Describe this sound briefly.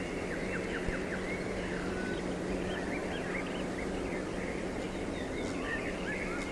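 Birds chirping with short, quick call notes over a steady low hum.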